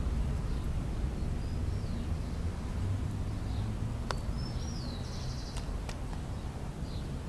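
Outdoor garden ambience: a steady low rumble with faint bird calls, short chirps and one buzzy trill about four and a half seconds in, and a few sharp clicks from the camera being handled.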